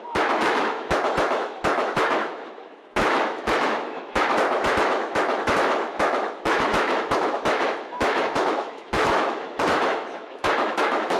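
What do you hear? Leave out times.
Rapid, sustained gunfire of blank rounds from a line of World War II reenactment firearms, many shots overlapping into a near-continuous volley with only brief lulls.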